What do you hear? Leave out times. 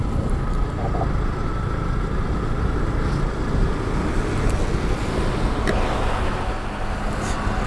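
Steady wind buffeting on the microphone and road noise from a motorcycle riding at speed, with a faint steady tone running underneath.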